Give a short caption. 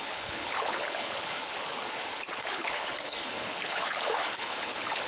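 Birds chirping and calling throughout, many short calls.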